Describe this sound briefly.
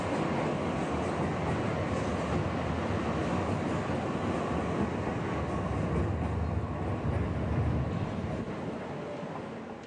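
Light rail train and PCC streetcar rolling past on street track.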